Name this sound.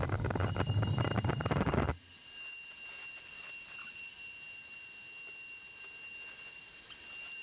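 air pump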